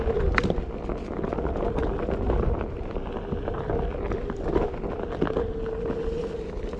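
Onewheel electric board riding over a dirt trail: the hub motor's steady whine with the tyre rolling over packed earth, occasional knocks from bumps, and wind rumbling on the microphone.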